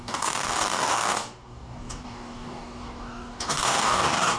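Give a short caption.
MIG welder tacking an expanded-metal grate to its steel ring frame.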